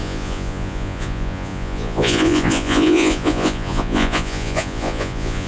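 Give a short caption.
Plastic bottle crinkling and clicking in the hands.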